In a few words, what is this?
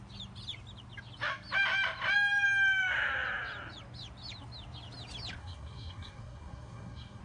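rooster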